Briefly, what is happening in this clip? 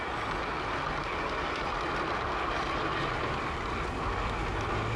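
Garden-scale model train rolling along outdoor track, heard from a camera riding on it.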